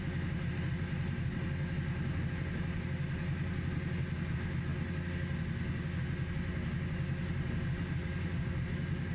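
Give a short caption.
Zytek V8 racing engine in a Ferrari F355 GT hill-climb car idling steadily at an even, unchanging pitch, heard close behind the car at its exhaust.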